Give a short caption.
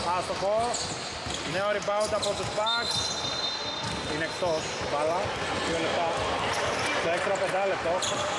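A basketball bouncing on a hardwood court amid players' voices and shouts, echoing in a large domed hall.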